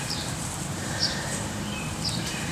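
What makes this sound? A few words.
bird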